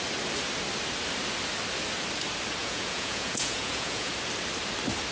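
Steady, even background hiss with a few faint ticks, a sharper high tick in the middle and a soft low knock near the end.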